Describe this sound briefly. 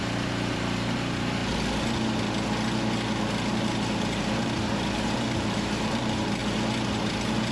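Craftsman 522 two-stage snowblower with its 5 hp Tecumseh Snow King single-cylinder engine running steadily with the belt cover off, on test for a noise that comes when the auger is released. The tone of the running gear shifts several times as the auger is engaged and released.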